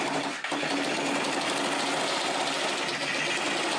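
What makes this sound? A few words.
reciprocating saw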